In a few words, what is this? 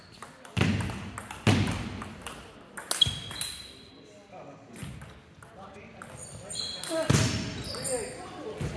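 table tennis ball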